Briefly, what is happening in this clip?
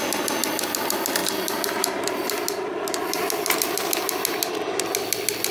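Battery-powered Hess toy helicopter switched on and running.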